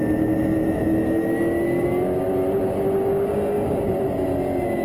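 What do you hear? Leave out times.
Race car engine heard from inside the cockpit, running hard around a short oval.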